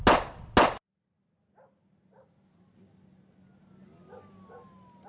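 Three handgun shots about half a second apart, cut off suddenly. After a pause come faint short yaps.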